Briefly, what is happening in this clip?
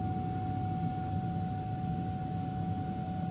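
GE90 turbofan engines of a Boeing 777-200LR heard from inside the cabin after takeoff: a steady deep rumble with a steady whine over it.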